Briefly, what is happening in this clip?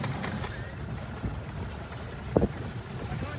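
Boat motor running steadily with wind on the microphone and a wash of water.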